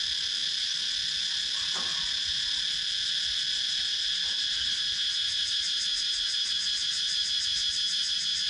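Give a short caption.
Cicadas singing: a continuous high-pitched insect drone with a fast pulse, holding steady throughout.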